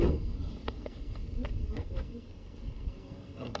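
Footsteps on pavement with scattered light clicks, over a low rumble of wind buffeting a body-worn camera microphone.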